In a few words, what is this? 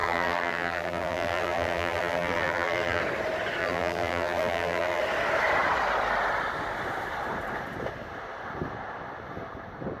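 train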